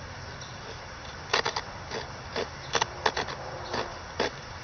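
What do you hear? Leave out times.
A blade cutting and scraping into a cedar fireboard in short, irregular strokes, carving the notch for a bow drill.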